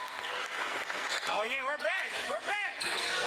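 Basketball play on a hardwood gym court: a ball dribbling and sneakers squeaking in a quick run of short rising-and-falling chirps from about a second in, with players' voices.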